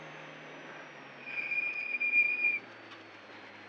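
Nissan 240SX rally car heard from inside the cabin: engine and road noise, the engine note easing slightly lower, through a slippery corner. In the middle a single high, steady squeal sounds for about a second and a half, then stops.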